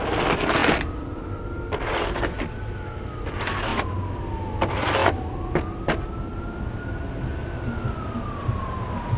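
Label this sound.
snow shovel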